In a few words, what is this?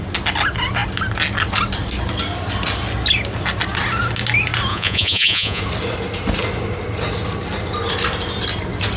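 budgie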